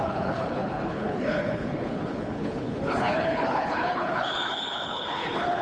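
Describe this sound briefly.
Voices shouting and calling in a large hall over a wrestling bout, with dull thuds of the wrestlers' bodies and feet on the mat.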